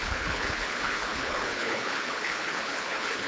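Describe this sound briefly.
Steady background hiss.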